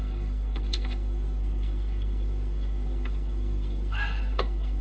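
Small sharp clicks of fingers and thread working against a plastic model ship's deck fittings, once about half a second in and again near the end, over a steady low hum.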